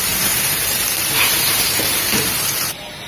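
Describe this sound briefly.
Wet ground radish paste sizzling hard in hot oil in a kadai just after it is poured in.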